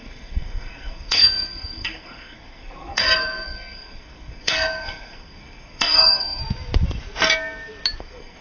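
Hammer blows on a steel punch held against a stainless steel shovel head resting on an anvil, each strike ringing out metallically. There are five hard blows about a second and a half apart, with a couple of lighter taps between them.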